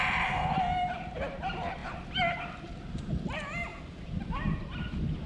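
A pack of beagles baying as they run a cottontail rabbit's track: repeated rising-and-falling bawls and yelps from several hounds, overlapping, over a low rumble of wind on the microphone.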